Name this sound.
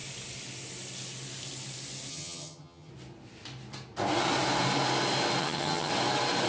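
hand dryer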